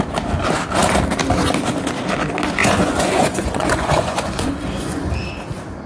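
Cardboard shipping box handled and opened by hand: flaps rustling and scraping with sharp crackles as the boxed phone is pulled out, quietening near the end.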